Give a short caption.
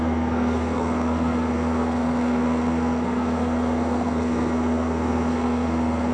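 Cabin drone of the MS.880B Rallye's four-cylinder air-cooled Continental O-200 engine and propeller running steadily at reduced power in flight, heard inside the cockpit with airflow noise.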